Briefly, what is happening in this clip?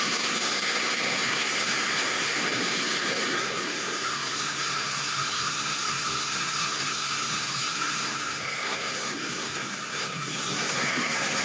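Tri-ang OO-gauge model steam locomotive running along the track: its small electric motor whirs and its wheels rattle on the rails.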